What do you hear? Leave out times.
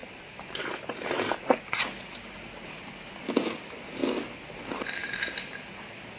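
Close-miked eating sounds: swallows of a yogurt drink and chewing of a chocolate sandwich cookie, heard as a scattering of short, soft mouth noises.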